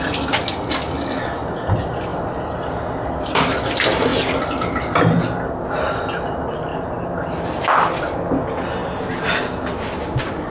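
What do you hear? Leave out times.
A toilet flushes.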